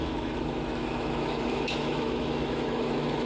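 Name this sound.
brake lathe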